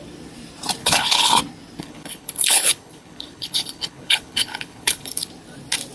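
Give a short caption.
Kitchen knife peeling the dry papery skin off an onion.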